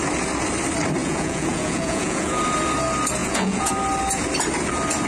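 Cat crawler excavator's engine running as it moves on its steel tracks along a lowboy trailer deck: a steady heavy machine noise with scattered clanks and short high-pitched squeaks.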